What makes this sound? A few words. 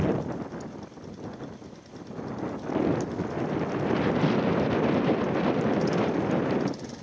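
reversing beeper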